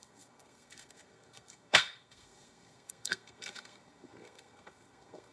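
Trading cards being handled on a table: one sharp click about one and a half seconds in, then faint, scattered rustling and light ticks of cards and plastic card holders.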